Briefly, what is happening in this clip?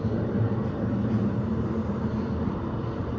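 Montgomery elevator running with the cab in travel: a steady low hum and rumble.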